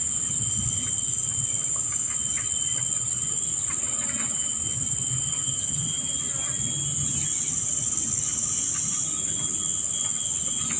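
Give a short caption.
Insects chirring in a steady, high-pitched drone.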